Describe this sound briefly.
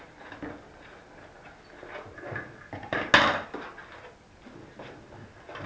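Hard plastic toy pieces clattering and knocking as a toy cruise ship playset is handled and fitted together.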